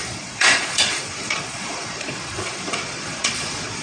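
A metal spoon clinking against a stainless steel bowl while stirring chopped pickle: a few sharp clinks, the two loudest within the first second.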